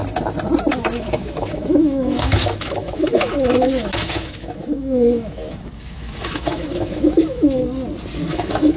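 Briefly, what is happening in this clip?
Several domestic male pigeons cooing over and over, low wavering coos that bend up and down in pitch, in a small concrete loft box.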